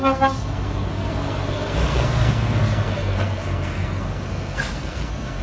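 Three short blasts of a truck horn, then a heavy truck's diesel engine running as it drives close past, its rumble swelling about two seconds in.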